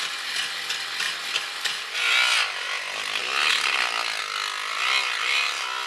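Angle grinder with a cut-off disc cutting through the metal front structure of a BMW i8, the cut made to free the front subframe. Its pitch wavers as the disc bites, from about one and a half seconds in.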